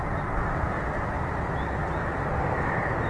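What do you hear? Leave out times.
Rolls-Royce Trent 1000 turbofan engines of a Boeing 787-8 on landing approach.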